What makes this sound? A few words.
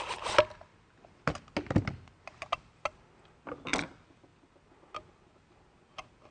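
drill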